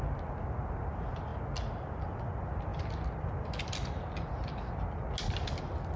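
Distant white-tailed buck antlers clacking and rattling as two bucks push and twist against each other: scattered sharp clicks and short rattles, the strongest a little past halfway, over a steady low rumble.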